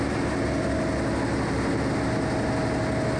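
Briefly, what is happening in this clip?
Diesel engines running steadily in a cargo ship's engine room, with a generator engine close by: a loud, unbroken machinery din with a mid-pitched tone that fades in and out.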